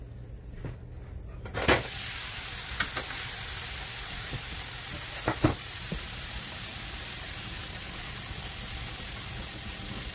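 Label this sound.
sizzling meat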